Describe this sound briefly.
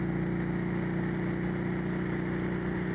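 Motorcycle engine and exhaust running steadily at a constant cruising speed, with wind rush over the rider and road noise. The engine note holds an even pitch with no change in throttle.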